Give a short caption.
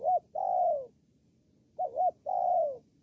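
Spotted dove cooing.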